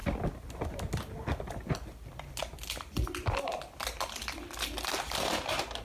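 Smartphone packaging handled close to the microphone: crinkling and rustling with scattered small clicks and taps, loudest about five seconds in.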